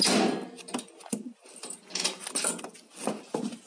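Short clicks and rustles of objects being handled, with one louder knock or rustle just after the start and faint voices in the room.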